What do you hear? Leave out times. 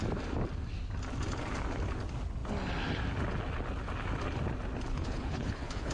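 Ragley Big Al mountain bike descending a rough dirt trail at speed: wind buffeting the microphone and tyres rolling over gravel, with a constant clattering rattle from the bike. The rider says it sounds like something's broken and thinks a foam insert would cure it.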